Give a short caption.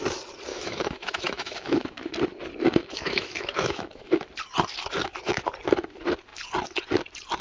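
A person biting and chewing clear ice chunks, crunching continuously.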